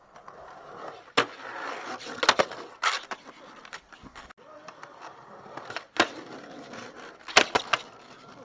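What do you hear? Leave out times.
Skateboard wheels rolling over rough asphalt in several passes, each broken by sharp clacks of the board striking the pavement and concrete ledge as tricks are popped and landed or bailed.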